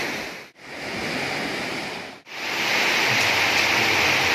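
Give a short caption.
Outdoor ambience from a string of short clips, each cut off abruptly: a steady rushing noise of surf and wind, with waves washing onto a beach.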